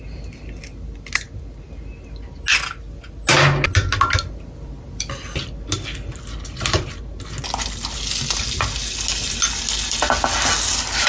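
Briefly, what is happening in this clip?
Egg and shredded cabbage-and-carrot mixture for Korean street toast sizzling in a square frying pan, with a wooden spatula knocking and scraping the pan as it is turned.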